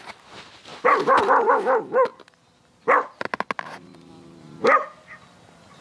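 Small dog barking in alarm at a strange dog approaching: a quick run of yapping barks about half a second in, then single barks about two and a half and four and a half seconds in.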